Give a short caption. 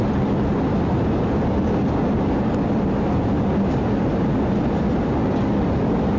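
Jet airliner cabin noise on approach: the steady, loud rush of the engines and airflow, with a low hum underneath.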